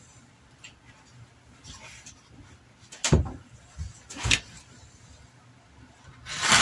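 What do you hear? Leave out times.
Suede lining being handled and trimmed with a utility knife on a plywood bench: scattered rustles, scrapes and knocks between quiet stretches.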